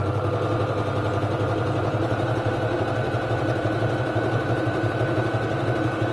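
Singer Fashion Mate 3333 sewing machine running at a steady speed, stitching a narrow zigzag. Its motor whine holds one pitch, then cuts off sharply near the end as the machine stops.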